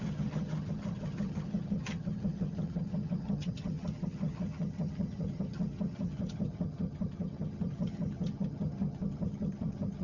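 EMD 567 two-stroke V16 diesel engine of a Nohab/GM Di3 locomotive running with a steady, pulsing beat, heard from inside the driver's cab. A few light clicks sound over it.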